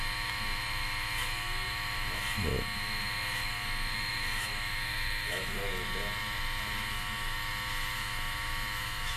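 Electric hair clipper running with a steady buzz as it trims a man's beard.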